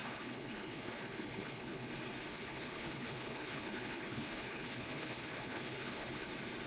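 Steady, even high-pitched hiss with no distinct events.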